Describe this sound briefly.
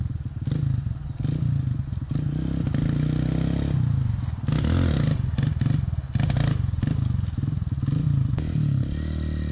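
Kawasaki dirt bike engine running and revving as the rider practises wheelies, its note rising and falling with the throttle.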